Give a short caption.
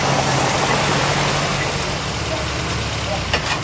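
An SUV pulling up, its engine running with a low steady hum and its tyres rolling over cobblestones.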